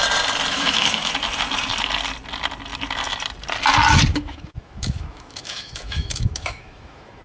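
Wood pellets poured from a plastic bottle into a small perforated metal stove: a steady rattle of pellets hitting metal and each other for about two and a half seconds. A louder rattling knock comes a little past the middle, then a few scattered clicks and rustles.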